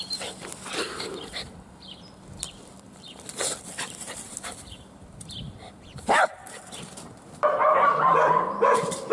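Small Kokoni dog barking: one sharp bark about six seconds in, then a run of short, quick barks, about two a second, from about seven and a half seconds on.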